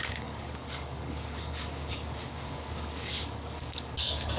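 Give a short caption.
Kitchen work noise.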